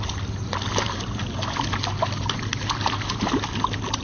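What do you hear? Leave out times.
Water splashing and trickling as a hooked brown trout thrashes at the surface of a shallow river, many small irregular splashes over steady running water.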